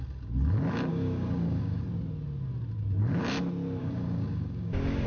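Mercedes-Benz ML55 AMG's 5.4-litre V8 exhaust, idling and blipped twice. Each rev rises quickly and falls back to idle. The engine sound breaks off suddenly near the end.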